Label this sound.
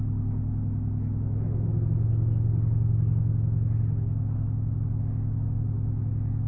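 race car engine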